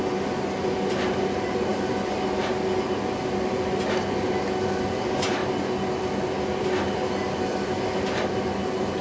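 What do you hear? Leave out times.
HP Designjet 5000ps large-format inkjet printer printing.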